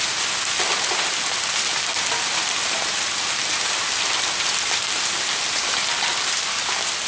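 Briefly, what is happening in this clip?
Soft rain falling steadily, an even hiss of many drops with scattered sharper individual drop hits.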